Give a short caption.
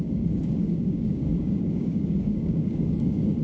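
Steady low rumble inside a jet airliner's cabin as it rolls along the ground, the engines running and the wheels on the pavement, at an even level throughout.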